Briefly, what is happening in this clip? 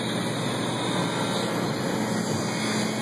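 CNC milling machine cutting a polypropylene sheet: a steady machine hum under a spray-like rush of the spindle and cutter throwing chips.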